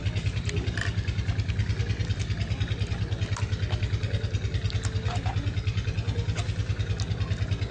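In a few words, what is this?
engine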